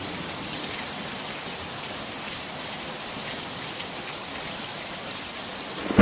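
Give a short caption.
Steady heavy rain with thunder.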